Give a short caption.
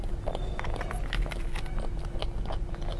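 Close-miked eating: soft layered dessert cakes bitten and chewed, with many small sharp, irregular clicks and smacks from the mouth. A faint steady hum runs underneath.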